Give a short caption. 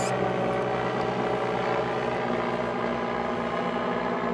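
An airship's propeller engines droning as it climbs away after takeoff. The stack of engine tones slides slowly lower in pitch and fades as it recedes.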